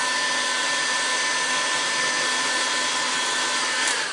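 Electric heat gun blowing hot air steadily, with a steady whine over the rush of air, as it shrinks a heat-shrink sleeve over a soldered wire joint. It is switched off about four seconds in, and its whine falls in pitch as the fan runs down.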